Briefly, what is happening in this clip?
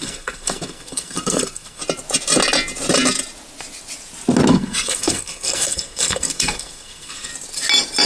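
Pliers and metal fittings clicking, scraping and clinking against the thin, rusty steel shell of an old helmet as the liner's bent tabs are pried out; the shell rings faintly under the rapid clicks. A couple of heavier knocks come later.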